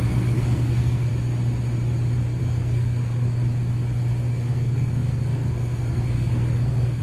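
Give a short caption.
ATR 42-600 turboprop's Pratt & Whitney PW127 engines and propellers at takeoff power, heard from the cabin beside the engine. A loud, steady, deep propeller drone with rumble carries on through the takeoff roll and into the climb.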